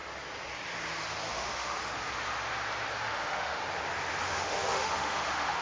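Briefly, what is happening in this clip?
Meitetsu Tanigumi Line electric tramcar running on the track: a low motor hum that steps in pitch and a rumble of wheels on rail.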